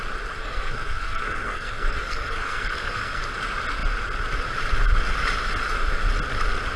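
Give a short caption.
Whitewater rapids rushing and splashing around a kayak, with paddle strokes and waves breaking close by.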